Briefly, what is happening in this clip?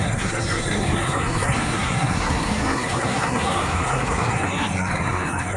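Heavy rain falling on a wet road while traffic drives through it: a steady hiss of rain and tyres on water, with engines passing.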